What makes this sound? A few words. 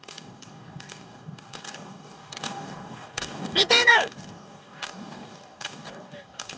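ski poles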